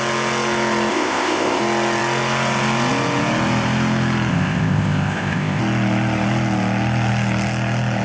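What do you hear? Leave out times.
Lifted 4x4 mud trucks' engines revving hard and held at high revs as they churn through a mud pit.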